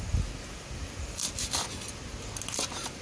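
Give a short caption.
Cleaver chopping red chillies on a wooden chopping board.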